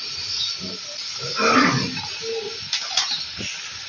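Hot oil sizzling faintly in a wok where pithe are deep-frying, with a faint voice-like sound about halfway through.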